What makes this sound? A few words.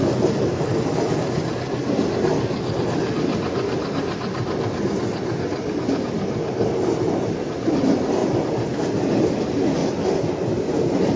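train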